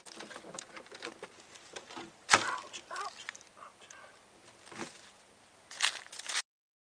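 Packing up fishing gear at a plastic cooler: rustling and clattering, a loud sharp snap about two seconds in followed by a few short squeaks, then footsteps crunching on dry leaves. The sound cuts off abruptly near the end.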